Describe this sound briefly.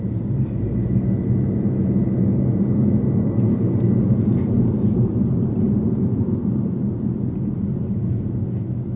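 Car cabin noise while driving: a steady low rumble of engine and road.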